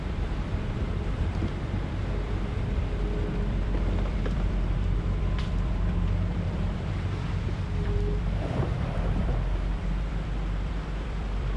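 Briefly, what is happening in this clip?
Muddy water rushing through a breached beaver dam, with an excavator's diesel engine running steadily underneath. A few short knocks as the bucket works at the dam.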